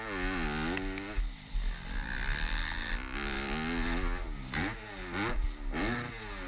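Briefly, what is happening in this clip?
Yamaha motocross bike's engine revving hard and falling back over and over as the throttle is opened and chopped through jumps and turns, heard from on the bike.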